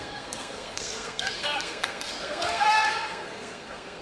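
Voices echoing in a large sports hall, one raised voice calling out loudly about three seconds in, with a few sharp knocks or claps in the first half.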